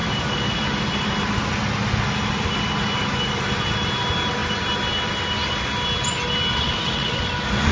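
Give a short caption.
Diesel engines of a column of farm tractors running as they drive slowly past.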